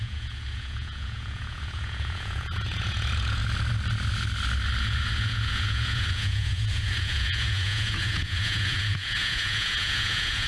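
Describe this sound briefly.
Motorcycle riding at road speed: steady engine rumble under heavy wind rush on the microphone.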